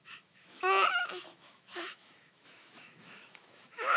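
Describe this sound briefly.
Baby vocalizing in short babbling calls.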